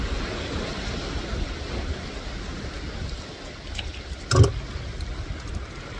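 Small waves breaking and washing over a rocky shore at low tide, with a steady low rumble. A single sharp thump just before four and a half seconds in is the loudest sound.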